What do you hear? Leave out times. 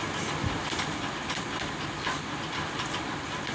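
A person eating rice, chicken and vegetables by hand: faint chewing and mouth sounds, heard as irregular small clicks and ticks.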